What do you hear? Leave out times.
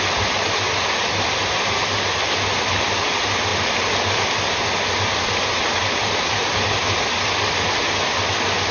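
Steady rush of water from Apple Orchard Falls, a waterfall cascading down a couple hundred feet, an even unbroken roar of falling water.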